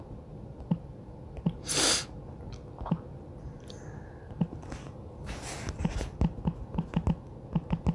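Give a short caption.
Fingers tapping on a smartphone's touchscreen keyboard while typing a message.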